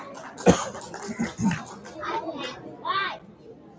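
Scattered, quiet talking from an audience in a hall, children's voices among it, with one sharp knock just under a second in.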